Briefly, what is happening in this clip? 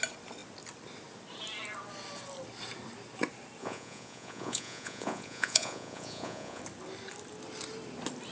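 Steel spoon and fork clinking and scraping on a ceramic plate of rice.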